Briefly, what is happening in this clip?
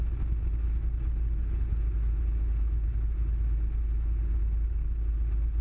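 Cessna 172's piston engine and propeller running steadily at low taxi power, heard from a camera mounted on the outside of the fuselage, as a loud, even, deep drone.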